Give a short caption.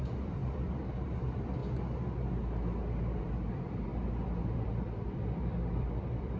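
Inside a Bombardier Movia C951 metro car running between stations: a steady rumble of wheels and running gear.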